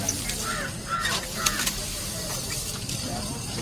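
Scissor blade held against a spinning, chain-driven grinding wheel to sharpen it: a steady grinding noise over the low rumble of the turning wheel. A few short faint calls are heard in the first couple of seconds.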